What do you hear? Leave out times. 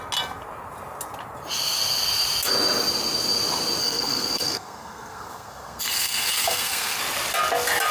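Cooking sounds in short cuts: utensils clinking and scraping against cookware and dishes, with separate sharp knocks.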